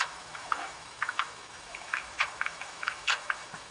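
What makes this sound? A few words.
slime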